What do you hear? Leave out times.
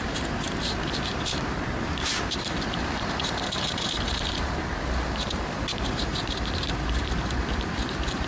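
Metal pen nib scratching across paper as a drawing is inked: quick irregular strokes and ticks in clusters with short pauses between them, over a faint low hum.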